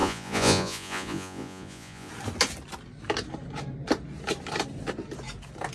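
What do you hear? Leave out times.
Metal tools and appliance parts clattering and knocking on a workbench.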